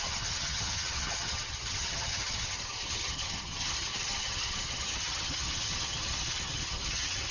trolley rattles outside Value House
England, United Kingdom, European Union